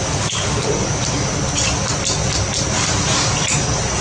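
Scattered soft, wet clicks, about seven at irregular intervals, of a baby macaque chewing strawberries as they are hand-fed to it, over a faint steady high whine.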